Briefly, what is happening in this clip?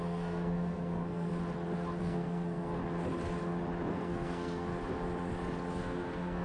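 Outboard motor running at a steady speed, driving a wooden boat through choppy water.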